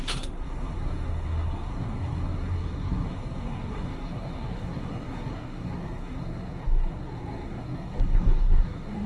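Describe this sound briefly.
Road vehicle driving downhill on a mountain road: steady engine and road rumble.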